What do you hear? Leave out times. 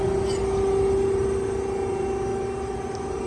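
Hydraulic pump of a 120-ton CNC press brake running with a steady tone, the machine idling between bends.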